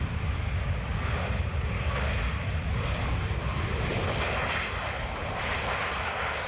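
Boeing 737 jet engines at takeoff thrust as the airliner accelerates down the runway: a loud, steady roar with a deep rumble underneath.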